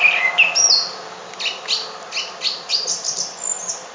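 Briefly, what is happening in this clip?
Songbirds singing: quick runs of short, high chirps and trills, one phrase after another.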